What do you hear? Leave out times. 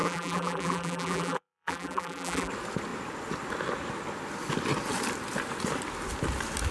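Shallow river riffle running over stones: a steady rush of moving water.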